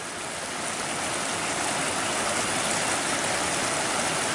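Shallow rocky river flowing over stones, a steady rushing of water.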